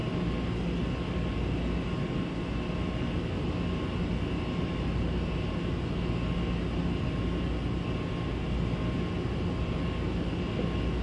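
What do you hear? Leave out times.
SEPTA Market–Frankford Line train standing at the platform with its doors open, its onboard equipment running with a steady hum and a thin, steady whine.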